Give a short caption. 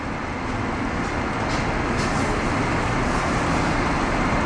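Nagoya City Subway Tsurumai Line train heard from inside the car: a steady running rumble of wheels and motors.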